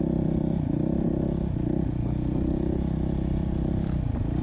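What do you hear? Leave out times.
Off-road dirt bike engine heard close up from the rider's own bike, running steadily under throttle with repeated brief dips in pitch as the throttle is rolled off and back on.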